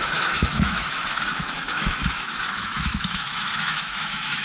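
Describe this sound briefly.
Toy train's small motor and gearing whirring steadily as it runs along plastic track, with irregular low knocks.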